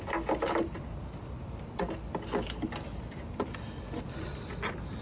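Scattered small clicks and taps from hands working wires and tools at an open taillight housing, the sharpest about two seconds in, over a steady low background rumble.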